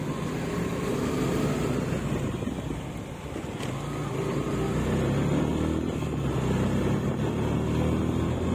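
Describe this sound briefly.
Motorcycle engine running on the road.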